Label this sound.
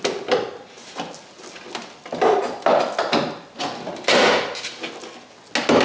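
tail light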